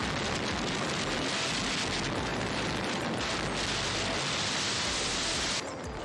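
Wind buffeting the microphone of a camera on a moving motorbike at road speed, a loud, steady rush that cuts off suddenly near the end.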